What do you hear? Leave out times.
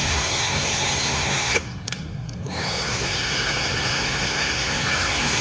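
Ryobi cordless drill/driver driving screws through small metal corner brackets into wood.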